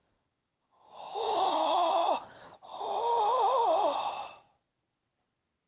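Two breathy sounds with a wavering, wobbling pitch, each about a second and a half long, one straight after the other.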